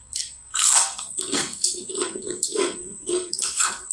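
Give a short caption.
Close-miked crunching and chewing of fried potato chips: many short crisp crunches.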